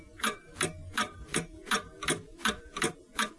Old Clock Pendulum
This is the sound of an old clock and it's pendulum swinging back and forth. Recorded with a Sound Devices MixPre 3ll in stereo with a pair of Audio Technica AT943 microphones.